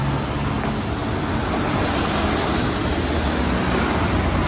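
Road traffic: cars and a van driving past close by, a steady hum of engines and tyres on the road.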